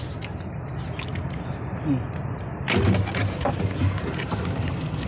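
Fish being worked out of a gill net in a wooden outrigger boat: light clicks and rustles from the net, then a single sharp knock a little past halfway, with a fainter knock just after.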